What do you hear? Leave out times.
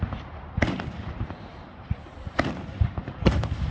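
Aerial fireworks display.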